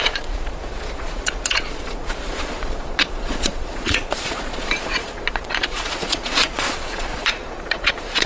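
Metal tent pole being handled and extended, its sections giving irregular sharp clicks and clacks.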